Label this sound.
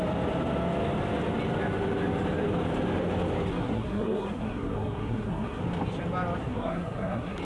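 vehicle interior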